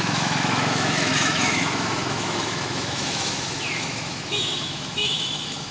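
A motor engine running steadily, slowly fading, with a few short high chirps about two thirds of the way in.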